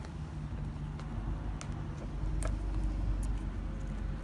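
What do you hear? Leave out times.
Hands handling a crocheted cord bag and its fabric lining.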